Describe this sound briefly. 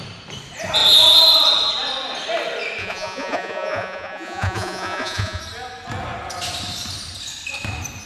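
Basketball game in an echoing gymnasium: the ball bouncing on the hardwood floor amid players' indistinct shouting.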